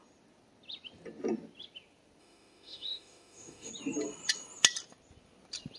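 Small songbirds chirping in short bursts now and then, over soft handling noise of hands on pipe fittings. About four seconds in comes a quick cluster of sharp clicks as a pipe wrench is picked up and handled.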